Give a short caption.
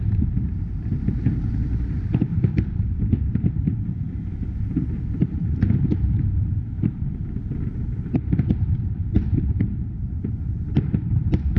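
Distant fireworks display.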